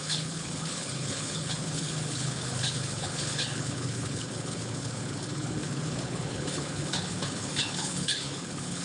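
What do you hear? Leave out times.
Egg and greens sizzling in a hot steel wok, stirred and tossed with a long metal ladle that knocks and scrapes against the pan again and again.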